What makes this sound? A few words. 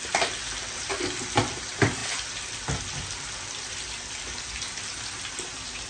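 frying fish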